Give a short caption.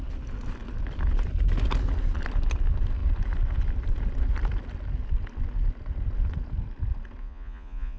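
Specialized Stumpjumper mountain bike ridden over loose rocky singletrack: tyres crunching over stones with scattered clicks and rattles from the bike, and wind buffeting the handlebar-mounted microphone.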